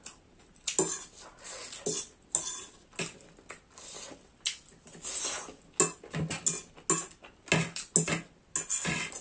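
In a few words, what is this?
cutlery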